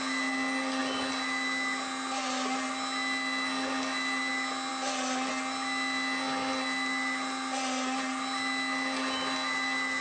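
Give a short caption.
Proxxon engraver, used as the spindle of a CNC3018-based PCB drilling machine, running at high speed with a steady whine.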